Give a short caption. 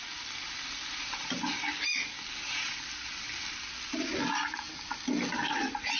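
Metal spatula stirring and scraping potatoes and green peas around a kadai, with short clinks and scrapes against the pan over a low sizzle of frying masala.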